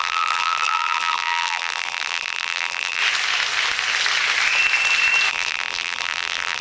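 Audience applauding steadily, with a few long, high calls carrying over the clapping here and there.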